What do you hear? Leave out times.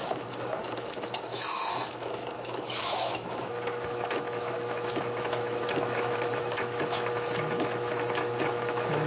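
Small bench lathe running with a steady hum while a celluloid fountain-pen barrel is worked.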